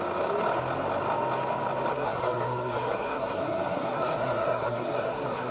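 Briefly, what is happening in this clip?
Volvo B9TL double-decker bus's six-cylinder diesel engine and driveline running while the bus drives, heard from inside the passenger saloon.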